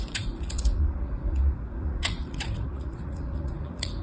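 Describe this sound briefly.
Craft knife blade cutting into a block of dry, crumbly soap.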